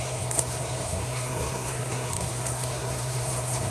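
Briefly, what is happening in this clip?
John Deere 8400R tractor's diesel engine running steadily under load as it pulls a drainage plough through the soil, laying drain pipe.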